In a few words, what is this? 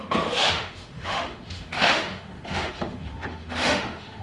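shovel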